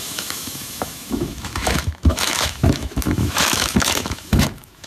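Plastic bags of LEGO pieces crinkling and rustling against cardboard as the set's box is handled: a run of short crackles and clicks starting about a second in, with a few dull bumps.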